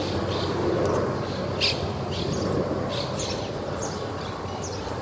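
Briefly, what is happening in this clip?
Small birds chirping.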